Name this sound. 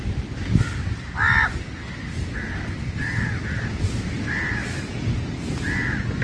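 crow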